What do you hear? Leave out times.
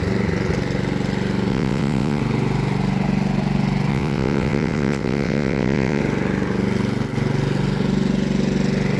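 Petrol walk-behind lawn mower's single-cylinder engine running steadily under load while the mower is pushed through dry grass, cutting it.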